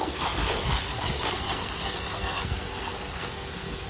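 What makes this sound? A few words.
swimming splashes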